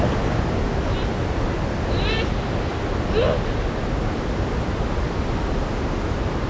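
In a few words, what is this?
waterfall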